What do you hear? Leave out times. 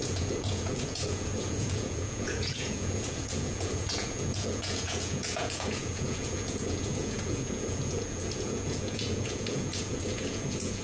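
A wet hand patting and pressing methi dhapate dough flat on a wet cotton cloth: faint, irregular soft wet pats and small smacks.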